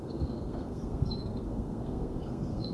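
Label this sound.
bird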